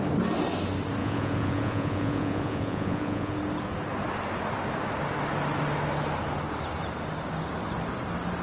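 Street traffic noise: vehicle engines running and passing, with a steady engine hum. A short knock sounds about half a second in.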